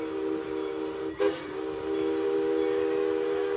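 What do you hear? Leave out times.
Steam locomotive running, its bell ringing with regular strikes under a hiss of steam.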